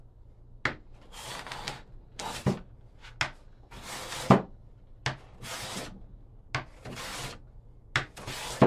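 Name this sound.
hand tool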